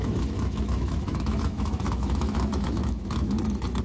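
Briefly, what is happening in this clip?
Drag-racing vehicle engines running at a dirt drag strip, a loud steady rumble with no single launch or pass standing out.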